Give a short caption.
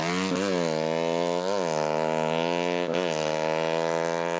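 Single-cylinder four-stroke engine of a stock 130 cc underbone motorcycle breathing through a WRC Racing aftermarket muffler.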